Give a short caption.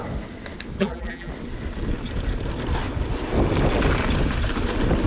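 Wind rushing over the microphone during a fast mountain-bike descent.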